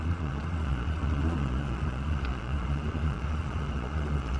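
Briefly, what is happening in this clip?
Off-road jeep's engine running steadily on a rough mountain track, with occasional knocks and rattles.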